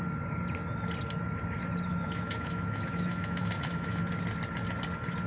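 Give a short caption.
A steady low engine-like hum with a thin, steady high tone above it and scattered faint ticks. No quail is calling.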